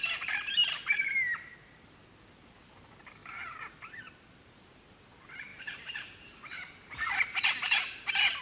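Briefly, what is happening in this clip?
Parrots squawking and screeching in two loud bursts with a quieter one between, cut off suddenly; after a short gap, a single brief call.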